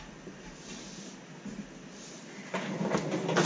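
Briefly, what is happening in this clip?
Steady low room hiss.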